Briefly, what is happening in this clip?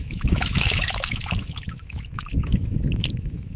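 Water sloshing and trickling.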